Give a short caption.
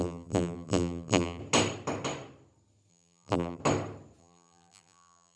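Hammer blows at the edge of a round hole in a masonry wall, shaping the opening for a kitchen exhaust fan.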